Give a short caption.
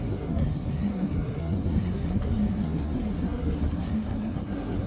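ABB UBp electric train running on the rails: a steady rumble with a thyristor-controlled traction motor whine that slowly falls in pitch.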